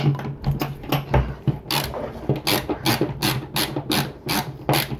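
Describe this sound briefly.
Screwdriver turned by hand, driving small screws through a metal caster plate into the wooden base of an under-bed storage box.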